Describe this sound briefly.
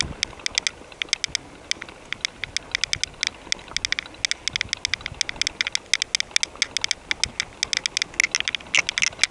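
Mountain bike rattling over a rough, rocky dirt trail.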